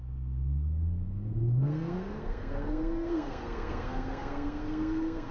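Audi A7's supercharged 3.0 V6 with an Armytrix valved stainless exhaust under full-throttle acceleration. The engine note rises steadily and drops once at an upshift about three seconds in. It then climbs again until the revs fall near the end.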